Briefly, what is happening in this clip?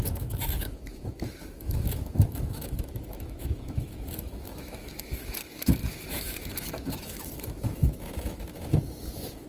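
Handling noise in a jon boat: scattered knocks and scrapes over an uneven low rumble.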